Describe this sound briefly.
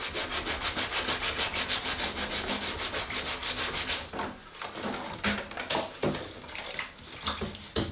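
A coarse scouring sponge scrubbing hard at stained parts of a 1971 Nintendo Ultra Scope periscope toy in soapy water.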